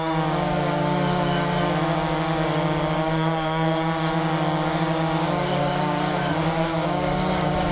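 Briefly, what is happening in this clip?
AirDog quadcopter's electric motors and propellers running in flight, heard close-up from the camera on the drone's gimbal: a loud, steady buzzing whine whose pitch wavers slightly as the motors adjust.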